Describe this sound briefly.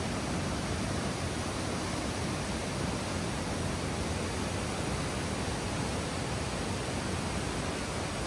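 Mountain torrent cascading through a narrow rock gorge: a steady, really loud rush of white water.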